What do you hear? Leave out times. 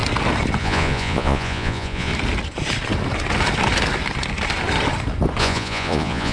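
Wind buffeting the camera microphone as a Commencal Meta Power 29 electric mountain bike rolls down a rough, stony dirt singletrack. The tyres crunch over the trail, and the bike rattles and knocks irregularly over the bumps.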